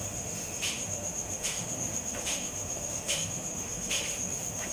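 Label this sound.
cat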